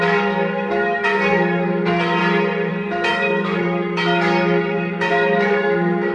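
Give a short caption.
Several church bells pealing together, a steady, unbroken stream of strikes with their tones ringing over one another.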